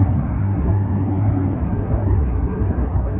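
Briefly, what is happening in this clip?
Light single-engine propeller plane's engine running steadily in flight.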